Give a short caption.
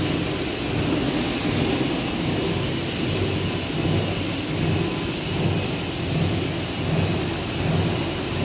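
PP meltblown fabric production line running.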